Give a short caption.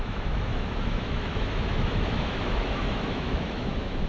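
Surf breaking and washing over a cobble beach, a steady wash of noise, with wind buffeting the microphone.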